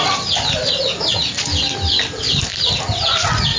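Birds chirping: a steady run of short, high, falling chirps, about four a second.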